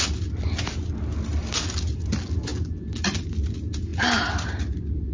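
Plastic rainbow Slinky's coils clicking and rustling against one another as it is stretched out and collapsed back between the hands, in a run of irregular light clicks.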